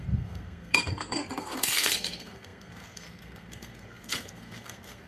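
Hands handling Honda Scoopy CVT parts, a metal variator ramp plate and a plastic parts packet: a sharp metallic clink about half a second in, a loud, brief crinkle of the plastic packet being worked open soon after, and a lighter click near the end.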